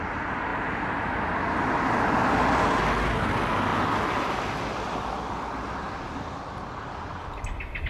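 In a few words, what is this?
airliner, birds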